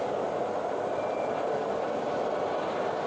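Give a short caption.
Thameslink Class 700 electric multiple unit approaching, a steady rumble of wheels and running gear growing slightly louder.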